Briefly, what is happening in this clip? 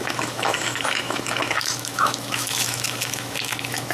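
A person biting and chewing a slice of Domino's braised pork pizza on grain crust.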